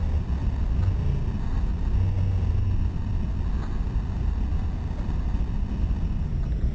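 Steady low rumble of a car heard from inside its cabin in the rain, engine and wet-road noise, with a fainter hiss above it.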